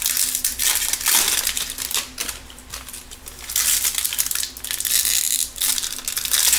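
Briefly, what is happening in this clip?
Foil wrappers of Topps Chrome Jumbo card packs crinkling and tearing as they are ripped open by hand. The crackling is irregular.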